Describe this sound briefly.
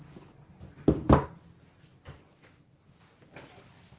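Cardboard retail box for a tablet being handled on a table: scattered knocks, taps and rubs as the box is set down, its lid lifted off and the tablet slid out.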